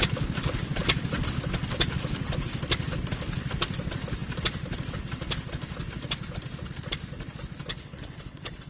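FIRST Type S.H 3 hp single-cylinder hopper-cooled petroleum stationary engine running, a fast steady low chuffing with a sharp click a little under once a second. The sound fades out near the end.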